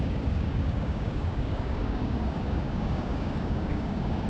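Wind buffeting the microphone outdoors: a steady, irregular low rumble with no distinct events.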